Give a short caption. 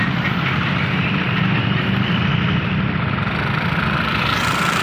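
Road traffic passing close: the diesel engines of heavy trucks and motorcycles, with tyre and road noise.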